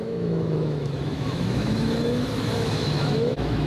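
Ford Mustang engine accelerating hard, its pitch climbing in long rising sweeps as it pulls through the gears. About three and a half seconds in it cuts suddenly to a lower, steadier engine rumble.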